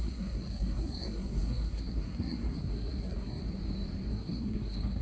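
Car driving steadily along a paved road, heard from inside the cabin: a constant low rumble of tyres and engine, with a faint steady high-pitched tone above it.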